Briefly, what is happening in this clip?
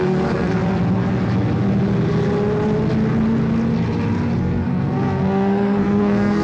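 A pack of production saloon race cars passing at racing speed, many engines overlapping, their pitches rising and falling as the cars accelerate and pass.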